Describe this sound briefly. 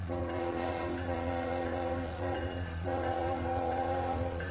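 Norfolk Southern GE ET44AC locomotive's air horn.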